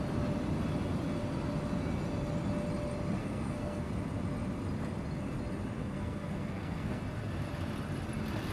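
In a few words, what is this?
electric locomotive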